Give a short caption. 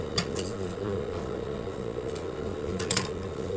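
A steady mechanical hum, with fabric being handled and a few light clicks and taps.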